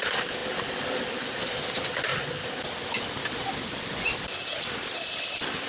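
Makita cordless drill running in two short bursts about four and five seconds in, drilling two holes into a pine rail. Before that come short runs of rapid ratcheting clicks.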